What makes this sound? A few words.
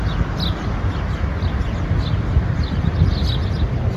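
bird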